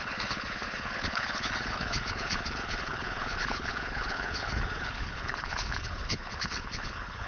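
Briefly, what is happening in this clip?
A 125cc single-cylinder pitbike engine running under throttle while being ridden over a rough forest trail. The engine note rises and falls with the throttle, with short knocks and rattles from the bumps.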